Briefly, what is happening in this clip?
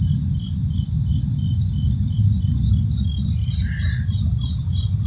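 Night insects calling, crickets by their sound.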